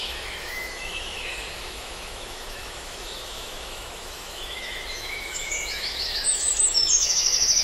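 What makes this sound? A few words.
bird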